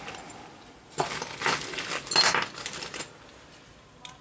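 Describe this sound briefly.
Small metal engine parts clicking and clinking as they are handled and fitted by hand, in two short bouts of rattling handling noise.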